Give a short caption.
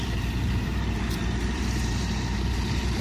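Steady low mechanical rumble with a faint hum, like an engine idling, with a few faint clicks and taps over it.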